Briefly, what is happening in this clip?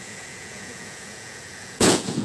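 A homemade firecracker hissing as its fuse burns.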